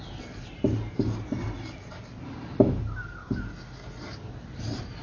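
Marker pen writing on a whiteboard: faint, irregular strokes and taps.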